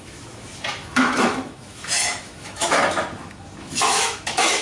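A spoon scraping and knocking against the inside of an aluminium cooking pot as the last of the cooked trotters and gravy are scraped out. The strokes come quicker from about two-thirds of the way in, roughly two or three a second.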